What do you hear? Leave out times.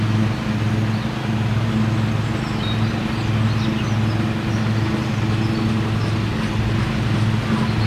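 A steady low droning hum with a slow pulse under a GWR 4575-class 'Small Prairie' 2-6-2T steam tank locomotive approaching with its train.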